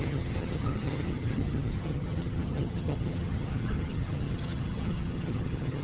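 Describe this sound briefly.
Ex-Tokyu 8000 series electric commuter train running, heard from inside the car: a steady rumble of wheels on rail with a low steady hum.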